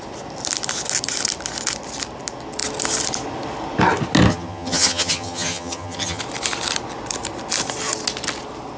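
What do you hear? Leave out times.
A foil trading-card pack wrapper crinkling and tearing in bursts as it is opened, with cards rustling. There are two soft thumps.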